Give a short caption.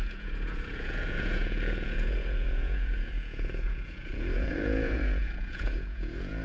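Dirt bike engine revving up and down over and over with the throttle, over a heavy low wind rumble on the microphone and occasional knocks.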